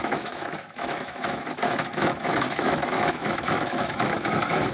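Galvanized anchor chain fed by hand into a boat's anchor locker, its links clattering continuously over the hatch rim and onto the pile below. The rattle dips briefly about a second in and stops just before the end.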